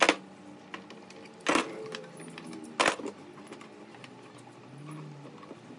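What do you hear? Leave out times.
Steel C-clamps being taken off a glued, bent wooden rail and put down on a wooden workbench.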